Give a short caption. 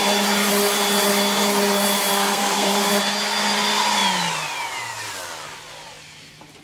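Electric orbital sander running steadily as it sands a fiberglass repair on a mower deck.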